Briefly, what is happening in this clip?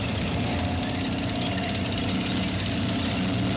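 Heavy engines of tracked self-propelled guns running steadily, a dense, unbroken low engine noise.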